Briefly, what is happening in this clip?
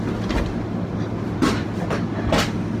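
Plastic Lego bricks being handled and pressed into a build: scattered sharp clicks and knocks.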